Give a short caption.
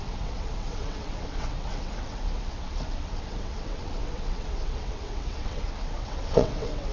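A few short knocks and rubbing sounds from a car tyre planter being pressed down onto its metal poles, over a steady low background hiss.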